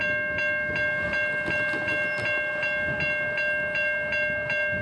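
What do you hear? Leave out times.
Railroad grade-crossing warning bell ringing in a steady, fast, even rhythm as the signals activate for an oncoming train.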